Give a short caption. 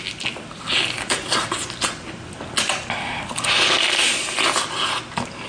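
Biting and chewing Cajun-butter corn on the cob close to the microphone: many sharp crunches and clicks.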